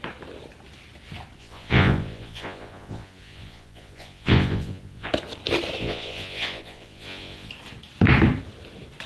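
Running shoe tapped on a tile floor three separate times, each a sharp slap with a short ring. These are the light shoe taps of a counter-conditioning exercise that mimics swatting bugs.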